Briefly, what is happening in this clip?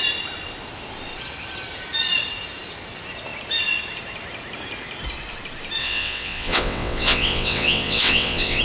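Songbirds singing in short, repeated phrases.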